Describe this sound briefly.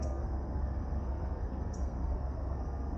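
Barred owl hooting.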